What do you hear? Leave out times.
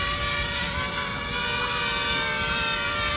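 Eachine E70 mini quadcopter's four small motors and propellers whining steadily as it hovers low, the pitch wavering slightly as it holds its position.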